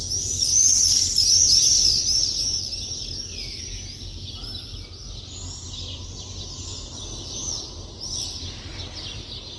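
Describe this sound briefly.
Many small birds chirping and twittering at once in a dense morning chorus, over a steady low rumble of city background noise.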